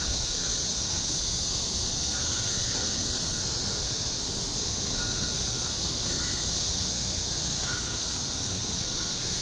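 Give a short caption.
Steady high-pitched insect drone in tropical forest.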